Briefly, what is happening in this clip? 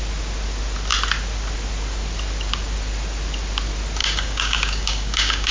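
Typing on a computer keyboard.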